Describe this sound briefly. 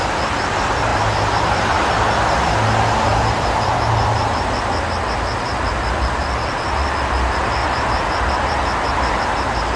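Steady open-air ambience: an even wash of noise that swells and eases slowly over a low rumble, with an insect's rapid, evenly pulsing high trill over it.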